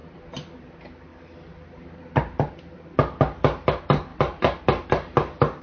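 Utensil knocking on a stainless steel stand-mixer bowl while pound-cake batter is worked: after a couple of seconds of low hum, a steady run of sharp knocks begins, about three to four a second.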